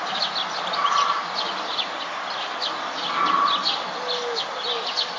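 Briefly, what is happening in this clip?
Garden birdsong: a steady stream of quick, high chirps and twitters.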